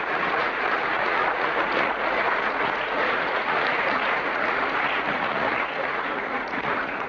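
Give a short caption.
Audience applauding steadily, a continuous crackle of many hands clapping.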